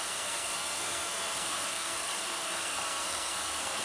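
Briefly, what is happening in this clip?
Makita UC4041A 1800 W electric chainsaw running under load as it cuts slowly through a thick tree stump. It makes a steady motor whine whose pitch dips briefly several times as the chain bites into the wood.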